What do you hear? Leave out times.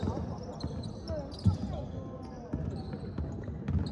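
A basketball being dribbled and bouncing on a hardwood court during live play, with players calling out to each other, in a large, near-empty gymnasium.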